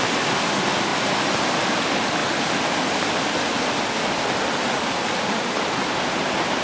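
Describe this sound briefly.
Storm-swollen creek in flood, fast, turbulent water rushing and churning past a concrete bridge wall as a steady, unbroken wash of noise. The flow is swollen by about 11 inches of rain in under a week.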